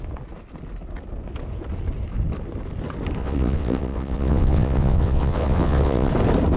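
Enduro motorcycle riding over a rocky ridge trail, heard from a helmet camera as engine noise mixed with wind buffeting on the microphone and scattered clicks of stones. It grows louder about three and a half seconds in.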